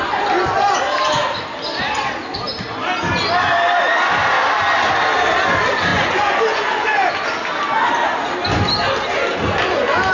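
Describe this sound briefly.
A basketball dribbled on a gym's hardwood floor, its bounces thudding repeatedly, over a steady babble of spectators' and players' voices echoing in a large gym.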